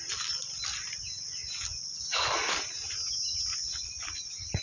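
Insects droning steadily in a high, even band, with a brief rustle about two seconds in and a couple of short knocks near the end.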